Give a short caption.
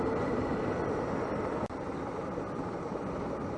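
Suzuki DR650 single-cylinder four-stroke engine running steadily while riding a dirt road, mixed with a steady rush of wind and road noise.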